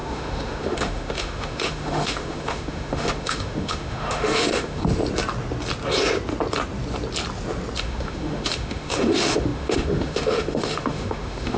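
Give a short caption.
Close-miked eating sounds: a person biting and chewing mouthfuls of soft cream-frosted sponge cake, quiet and wet, with scattered small clicks and a few louder bites.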